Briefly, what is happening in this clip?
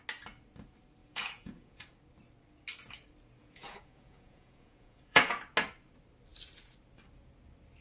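Small objects being handled and set down on a hard workbench: a bottle and clear plastic dishes and lids click and knock in a loose series.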